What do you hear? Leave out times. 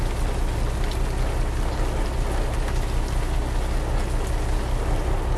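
Steady rain falling, an even hiss of drops with no breaks.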